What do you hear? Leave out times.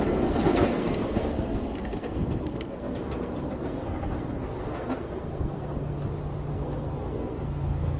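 LMS Royal Scot class steam locomotive 46115 Scots Guardsman, a three-cylinder 4-6-0, passing at speed with its support coach.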